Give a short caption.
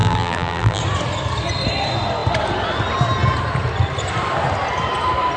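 Many overlapping voices of players and spectators talking and calling out, with a basketball bouncing on the hardwood court.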